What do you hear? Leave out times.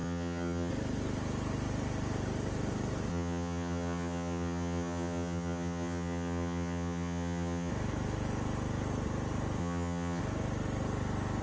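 Lawn tractor engine running steadily at an even speed while driving along.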